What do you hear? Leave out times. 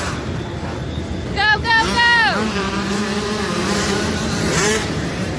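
Several dirt bike engines racing, revving up and down as the riders go through the jumps and corners.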